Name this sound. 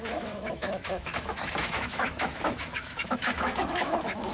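chicken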